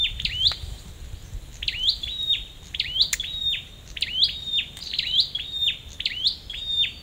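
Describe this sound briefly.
Flowerpecker (chim sâu đầu đỏ) calling: short, high chirps, each a quick sweep in pitch, given in fast bursts of two to four, over and over.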